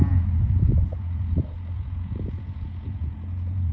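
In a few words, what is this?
engine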